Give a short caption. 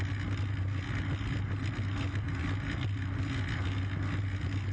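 Steady, loud low rumble of wind and road vibration picked up by a seat-mounted GoPro on a moving bicycle.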